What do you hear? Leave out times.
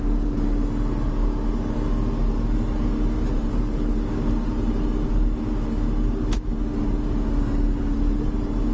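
John Deere 4630's six-cylinder diesel engine running steadily under load while pulling a chisel plow through clover, heard from inside the tractor cab.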